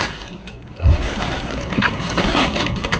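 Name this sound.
plastic bag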